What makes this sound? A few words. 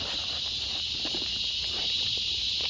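cicada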